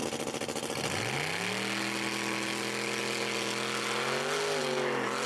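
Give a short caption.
Two drag-racing street cars running loudly at the starting line.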